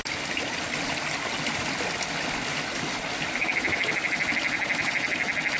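A frog calling in a rapid pulsed trill, starting about three and a half seconds in and lasting a little over two seconds, over a steady background hiss.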